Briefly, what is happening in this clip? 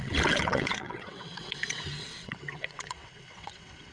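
Scuba diver breathing through a regulator underwater.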